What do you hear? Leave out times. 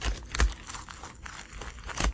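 Close-miked chewing and crunching on a leaf right at the microphone.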